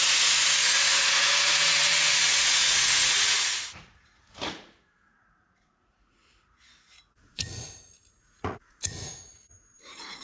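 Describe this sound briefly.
Metal chop saw cutting through 3/16-inch steel plate.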